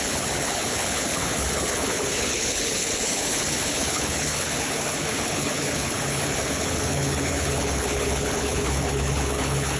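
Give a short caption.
The Fier river in flood, muddy water rushing past and breaking white around a driftwood jam against a bridge.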